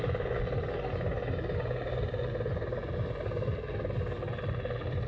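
Large electric scale model Bell AH-1F Cobra helicopter in flight: its main rotor beating as a rapid low thrum, with a steady whine from the electric drive above it.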